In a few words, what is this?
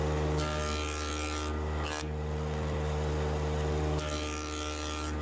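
jointer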